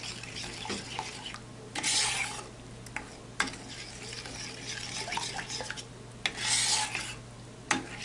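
A metal spoon stirring rice milk and sugar in a stainless-steel pan, scraping and clicking against the pan's bottom and sides. There are two louder swishing scrapes, about two and six and a half seconds in. The sugar is being stirred to dissolve before the heat is turned on.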